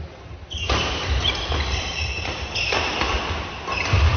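Badminton doubles rally starting about a second in: rackets hitting the shuttlecock several times in quick succession, with shoes squeaking and footfalls on the court floor.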